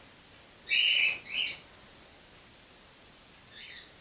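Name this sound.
flying-fox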